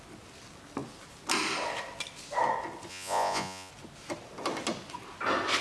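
Hand tools working a hose clamp on a CVT oil-cooler hose to take the hose off: one sharp metal click about a second in, the loudest sound, with smaller clicks and scraping around it.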